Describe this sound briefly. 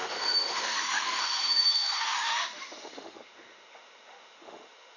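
NS Mat '64 electric stopping train running into the station and braking.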